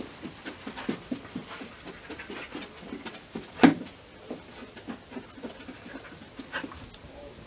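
A dog panting as it searches the room for a scent. A sharp knock about three and a half seconds in is the loudest sound.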